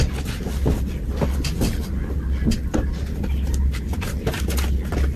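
Pillows being set and patted into place on a bed: scattered soft thumps and fabric handling noises, the two strongest a little after the middle, over a steady low hum.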